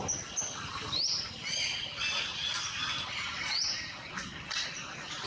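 Small birds chirping outdoors: short high whistled notes that sweep upward, a few seconds apart, with smaller chirps between, over a faint steady hiss of ambience.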